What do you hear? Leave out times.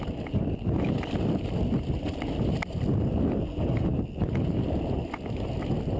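Specialized Stumpjumper mountain bike descending a rocky dirt trail: a heavy rumble from the mounted camera with constant clatter and rattling as the tyres and frame hit stones and bumps.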